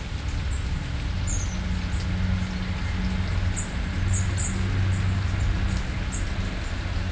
kinzweiler, kinzweiler burg, am teichzufluss
ein kleiner flacher burgteich am nachmittag, das plätschern des offenen teichzuflusses, verkehrsgeräusche im hintergrund
soundmap nrw: social ambiences/ listen to the people - in & outdoor nearfield recordings